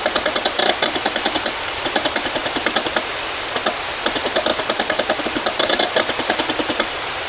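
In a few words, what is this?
clicking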